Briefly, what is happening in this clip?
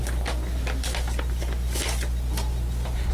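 Steady low electrical hum with scattered light clicks and rustles of things being handled on a desk.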